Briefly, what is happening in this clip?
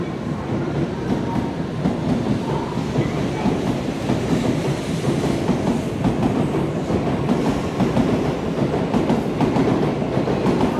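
N700A Shinkansen train accelerating away from the platform, its cars running past with a continuous rush of wheel-on-rail rumble and clatter. The sound grows louder as the train gathers speed.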